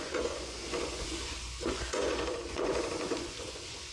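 Onions, celery and diced apple sizzling in butter and olive oil in a sauté pan, with a few scrapes and taps of a utensil against the pan as they are stirred and the apple pieces broken up.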